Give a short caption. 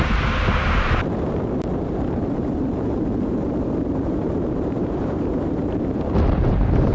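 Wind buffeting the microphone over a steady low rumble.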